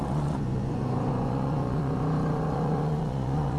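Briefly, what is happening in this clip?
Harley-Davidson touring motorcycle's V-twin engine running under way, heard from the rider's seat.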